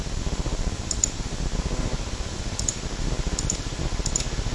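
Computer mouse button clicks, faint and irregularly spaced, about ten in all, over a steady low hum.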